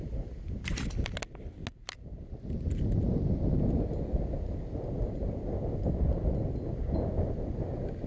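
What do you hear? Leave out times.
Wind buffeting an action-camera microphone in a steady low rumble, with a few sharp clicks.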